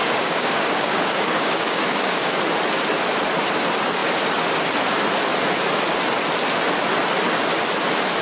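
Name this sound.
noise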